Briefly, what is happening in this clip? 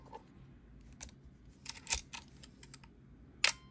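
A Fujica AX-1 35 mm SLR camera being handled and its controls worked: about a dozen sharp mechanical clicks at irregular intervals, with quiet between them.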